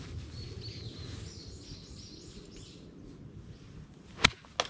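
Golf iron striking the ball about four and a half seconds in: one sharp crack, the loudest sound, followed by two quieter clicks. Before it, faint birdsong and wind on the microphone.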